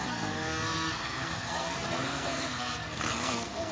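Small 50cc two-stroke motocross bike engines revving on the track, their pitch rising and falling as the riders accelerate and shift, with more than one engine heard at once.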